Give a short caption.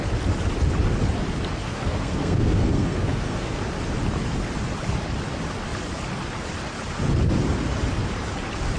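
Heavy rain falling steadily, with thunder rumbling several times.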